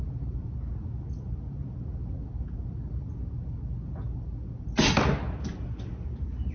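Single shot from an EDgun Leshiy 2 .30-calibre (7.62 mm) PCP air rifle: one sharp crack about four and a half seconds in, dying away over about half a second, with faint bird chirps in the background.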